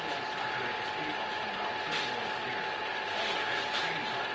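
Film projector running: a steady mechanical clatter with a constant high whine under it.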